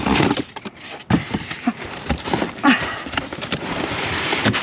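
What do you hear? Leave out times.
Cardboard boxes rustling, scraping and knocking against each other as they are shifted and rummaged through by hand, in irregular bursts with sharp knocks.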